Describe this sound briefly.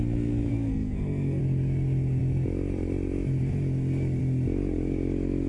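Suzuki GSX-R125's single-cylinder four-stroke engine, fitted with an aftermarket exhaust, pulling on the move. Its pitch climbs and falls through the bends, with several abrupt drops at gear changes.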